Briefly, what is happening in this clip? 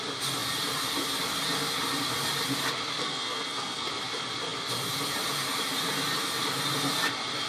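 Sawmill vertical band saw running steadily, a continuous whirring hiss as it saws a rain tree log into planks. A few sharp knocks come from the sawn boards being handled.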